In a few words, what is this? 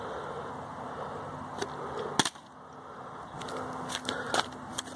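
plastic bottle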